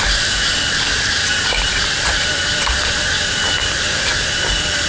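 A steady chorus of insects and frogs, with a thin high drone held throughout. A few soft clicks sound about one and a half, two and a half and three and a half seconds in as a knife presses diced vegetables down into a cabbage leaf.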